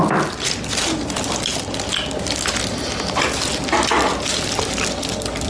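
Eating at a table: scattered light clicks and taps of dishes and utensils, with chewing, as pieces of boiled chicken are handled and eaten.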